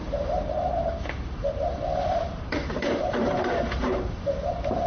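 Doves cooing: a run of short coos, one every second or two, with a few sharp clicks and knocks between them, the loudest about three seconds in.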